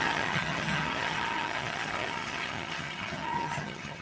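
Congregation applauding in a large hall, many hands clapping that slowly die away, with faint voices mixed in.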